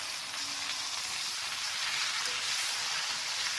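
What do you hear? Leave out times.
Marinated tempe slices deep-frying in hot oil in a wok.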